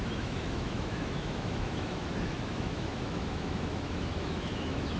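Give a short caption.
Outdoor pond ambience: a steady hiss of background noise with scattered faint bird chirps.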